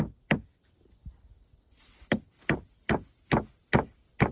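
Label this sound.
wood strikes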